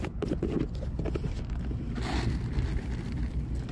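Footsteps on pavement, scattered clicks and knocks, with a brief rushing hiss about two seconds in.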